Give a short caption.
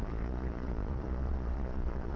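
Steady road and engine rumble inside a car cruising on a highway.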